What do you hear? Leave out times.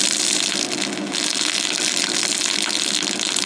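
Hissing sizzle as a CO2 laser burns into a plastic bottle of soap-bubble solution, cutting in and out several times in long stretches, over a steady low hum.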